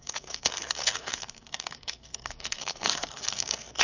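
Plastic wrapper of a trading-card pack crinkling and tearing as it is handled and opened, a dense run of irregular crackles.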